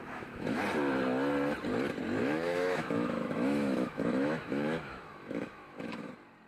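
Snowbike's dirt bike engine, revved up and down repeatedly in short pushes of the throttle, then fading out near the end.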